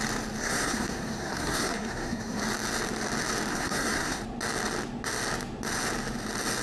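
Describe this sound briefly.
Flux-core arc welding with a Millermatic 141 wire-feed welder set with the voltage too high and the wire feed speed too low: the arc runs as a loud, rough noise that keeps cutting out and restarting in many short gaps. It is burning hot, but the wire feed isn't sufficient and the wire just trickles out.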